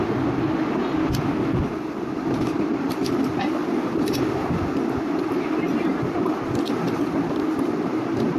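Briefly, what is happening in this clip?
Plastic building bricks clicking as they are snapped together and set down on a glass tabletop: scattered sharp clicks, a dozen or so, over a steady low background rumble.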